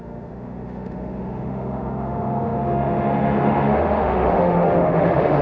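GAZ-69 jeep's four-cylinder petrol engine running as it drives up a dirt road, growing steadily louder as it comes closer, with tyre and road noise. Its note drops a little about four seconds in as it slows.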